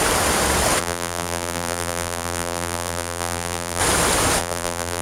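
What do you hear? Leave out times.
Creek water flowing and rippling, a steady rushing noise with no breaks.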